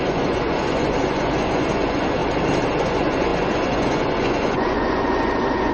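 Steady rushing noise with no distinct events; a faint steady tone joins near the end.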